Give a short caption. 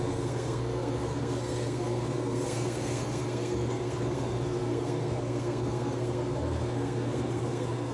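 Bathroom exhaust fan running with a steady hum.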